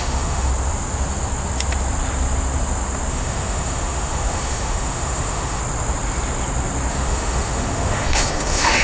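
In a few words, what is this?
insects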